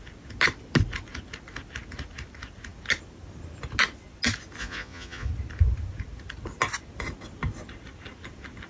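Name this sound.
acrylic plate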